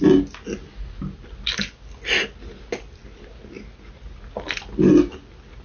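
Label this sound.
chewing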